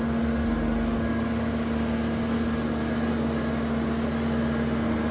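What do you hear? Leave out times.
A Marine Travelift boat hoist running while it holds a boat in its slings. Its engine and hydraulics give a loud, steady hum over a low rumble.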